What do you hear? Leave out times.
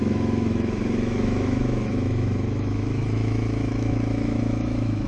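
Yamaha TW200's single-cylinder four-stroke engine running under way, with wind rushing over the helmet camera.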